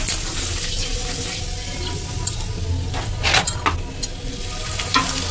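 Potato papads frying in hot oil in a non-stick kadhai, a steady sizzle, with a number of short clicks from metal tongs working in the pan.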